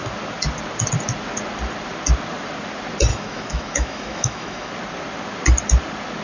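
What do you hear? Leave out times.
Typing on a computer keyboard: irregular keystroke clicks in short runs, with brief pauses between them.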